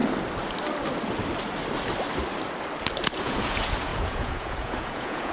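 Shallow, fast-flowing river water rushing and splashing close to the microphone, with a few sharp clicks about halfway through.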